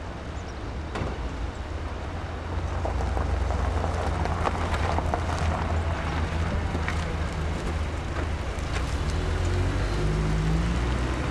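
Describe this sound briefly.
A car's engine and tyres on the road as it drives off.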